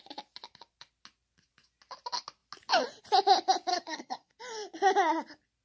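A toddler laughing in several high-pitched bouts: quick choppy giggles at first, then two longer laughs with wavering pitch about two and a half and four and a half seconds in.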